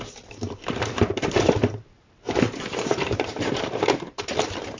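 Rolls of washi tape clicking and clattering against each other as they are rummaged through, with some rustling, and a short pause about two seconds in.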